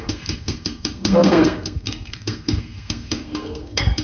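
Wire balloon whisk beating raw eggs in a glass bowl, its metal wires clicking against the glass in a rapid, even rhythm of about six strokes a second. The eggs are being beaten until the yolks blend smoothly into the whites.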